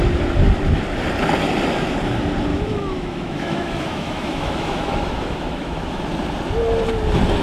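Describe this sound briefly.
Steady rushing noise with wind buffeting the microphone, and a faint wavering tone that comes and goes several times.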